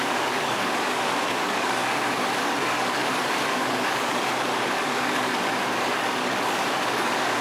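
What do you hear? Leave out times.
A Bombardier R142 New York City subway train pulling into the station and moving slowly along the platform: a steady, loud rumble of wheels on rail with a hum running through it.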